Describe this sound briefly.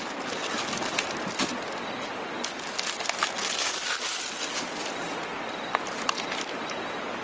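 Plastic food packaging crinkling and rustling in bouts as mushrooms are unwrapped and handled on a wooden cutting board, with a few sharp little clicks.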